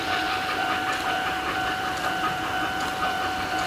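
Steam locomotive C58 363 chuffing steadily as it approaches under steam and working hard, about four exhaust beats a second. A steady high tone runs alongside it.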